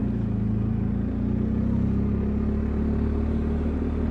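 BMW R1250 motorcycle's boxer twin engine running steadily as the bike rides along, heard from the bike-mounted camera.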